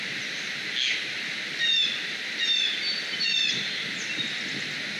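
A small songbird gives one sharp call about a second in, then sings three short, quick phrases of chirps, over a steady hiss of falling rain.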